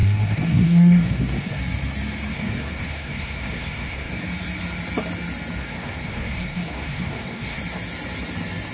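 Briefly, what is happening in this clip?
O gauge model goods train running slowly on the layout: a steady low motor hum and the rolling of wagon wheels on the track, with a few faint clicks.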